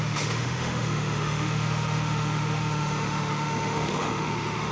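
Rock-crawling 4x4's engine running steadily at low revs as the vehicle inches up over a boulder, with a sharp knock about half a second in and a fainter one about four seconds in.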